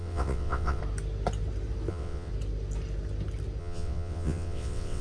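Plastic squeeze bottle of red sauce being squeezed, giving a quick run of wet sputtering squirts about half a second to one and a half seconds in, with a few more later, over a steady low hum.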